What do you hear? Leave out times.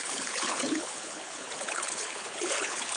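Shallow rocky stream running steadily.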